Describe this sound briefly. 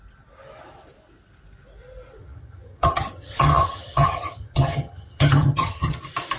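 Metal slotted skimmer scraping and clinking against a frying pan while fried potato, onion and green pepper pieces are scooped out of the oil, drained, and tipped into a glass bowl.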